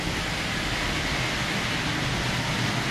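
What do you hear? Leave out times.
Aluminium hydrate slurry pouring and splashing onto a horizontal pan vacuum filter, a steady rushing of liquid over a low machinery hum.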